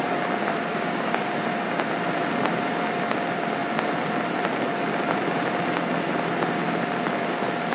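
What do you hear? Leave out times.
Single-engine light airplane's piston engine and propeller droning steadily at cruise power, heard inside the cockpit with rushing air noise and a steady whine over it.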